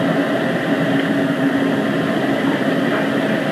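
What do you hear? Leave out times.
Steady low mechanical hum with a constant droning tone, heard through the general noise of a restaurant dining room.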